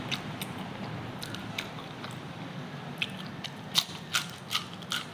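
Close-up mouth sounds of someone eating: chewing with crisp crunches as he bites into a piece of green vegetable. The crunches come louder and more often from about three and a half seconds in.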